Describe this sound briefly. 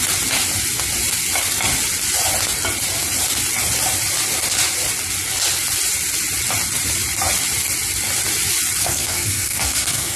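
Chopped onion and garlic sizzling in hot oil in a nonstick frying pan while a wooden spatula stirs them, scraping and tapping the pan, with an occasional sharper tap. This is the sauté of the aromatics, cooking the onion until translucent.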